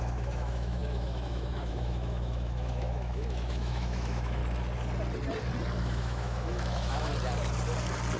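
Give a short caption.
A sportfishing boat's engine running with a steady low drone, with a hiss of wind and water over it.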